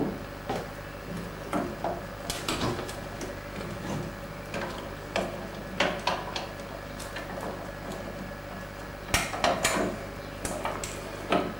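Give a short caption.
Irregular small metallic clicks and clinks of hands working with tools and parts on the mower's steering mechanism, in several short clusters.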